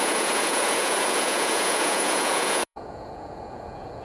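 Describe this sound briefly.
Jet aircraft noise on a flight line, in three edited sections.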